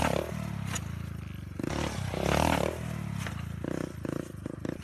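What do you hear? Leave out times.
Dirt bike engine revving hard and easing off again and again as it is ridden in wheelies.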